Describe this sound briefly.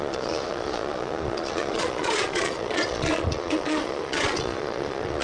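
Chicken pieces frying in spiced masala in a pan with a steady sizzle.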